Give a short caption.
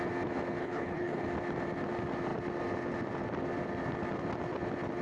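Yamaha 115 outboard motor running at a steady high speed, pushing a speedboat, with water rushing and spraying along the hull.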